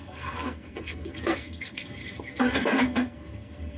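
A cat guarding its prey snarls at another cat: a short sharp snarl about one and a half seconds in, then a louder, longer one past the middle.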